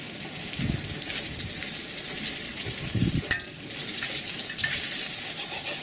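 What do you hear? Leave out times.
Egg and cha-om omelette sizzling in hot oil in a wok, with a metal spatula scraping and pressing it now and then.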